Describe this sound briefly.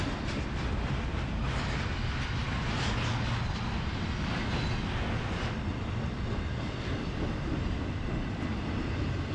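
Double-stack intermodal well cars of a freight train rolling past close by: a steady, loud rumble of steel wheels on rail, with scattered clicks and clanks from the wheels and couplings.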